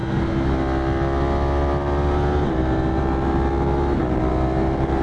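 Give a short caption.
Ducati Streetfighter V4 motorcycle's V4 engine running at a steady cruising speed under light throttle. Its pitch steps a little a few times as the throttle and gears change.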